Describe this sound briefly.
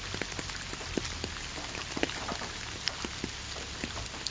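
Steady rain falling, with scattered individual drops ticking out against the hiss, over a low rumble.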